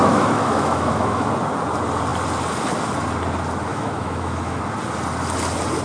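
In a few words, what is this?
wind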